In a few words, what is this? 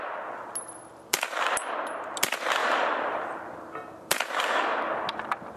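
gunshot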